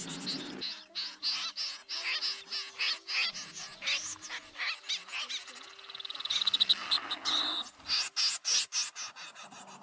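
Common snipe and jack snipe calling, a lure recording for night net trapping: a dense run of harsh, rapid chirps and clicks, with a fast rattling trill about halfway through.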